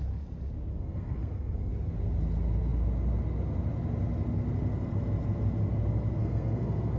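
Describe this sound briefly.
Semi-truck engine running at low speed under a heavy load, heard from inside the cab as a steady low drone, with a faint steady high whine over it.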